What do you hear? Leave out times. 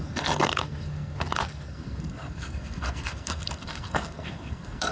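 Knife scraping and cutting between a frozen armadillo's bony banded shell and its meat, in short scrapes and crunches at irregular intervals as the shell is pried away.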